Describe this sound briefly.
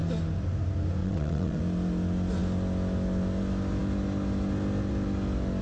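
Polaris General side-by-side's engine running as it drives a dirt trail, its pitch climbing and dropping back several times as the throttle is opened and eased.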